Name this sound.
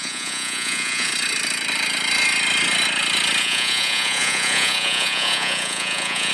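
moped engine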